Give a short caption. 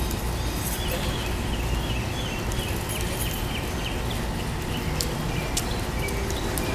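Scattered metal clanks and knocks from event-rental tent pipes being handled, over a steady low rumble.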